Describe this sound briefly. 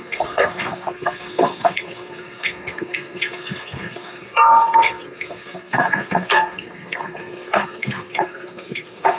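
Sliced onions being stirred in a stainless steel saute pan: scattered knocks and scrapes of a utensil against the metal over a light sizzle of the oil.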